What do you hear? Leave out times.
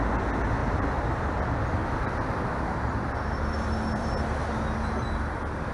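Articulated city buses' diesel engines and road noise: a red Ikarus 280.08 pulls away from the stop with a deep engine rumble.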